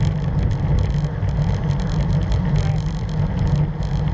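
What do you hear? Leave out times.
Steady wind rush and road rumble from riding a road bike on asphalt, picked up by a bike-mounted camera's microphone; a deep, even rumble with a hiss on top.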